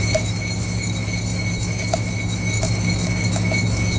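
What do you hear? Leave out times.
Coffee beans rattling and clinking inside a handheld ceramic roaster as it is swirled over a gas flame.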